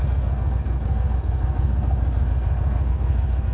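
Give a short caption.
2019 Indian Chief Dark Horse's Thunder Stroke 111 V-twin idling steadily through an aftermarket Rinehart exhaust.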